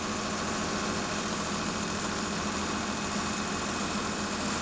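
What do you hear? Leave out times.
Tractor and corn planter running in the field, heard outdoors beside the planter's row units as a wide hissing rush.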